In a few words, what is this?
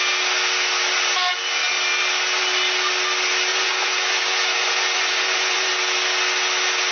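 router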